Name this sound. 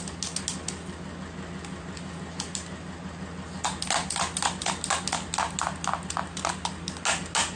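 toy stethoscope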